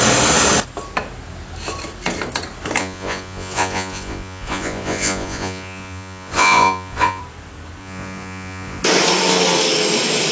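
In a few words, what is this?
gas torch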